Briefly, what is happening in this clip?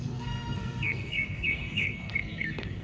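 Small birds chirping and calling in short repeated phrases, again and again, over a steady low background hum.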